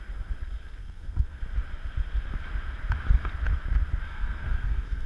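Wind buffeting the microphone during a mountain bike ride, with a steady rush of tyre and trail noise and a few sharp clicks and rattles from the bike.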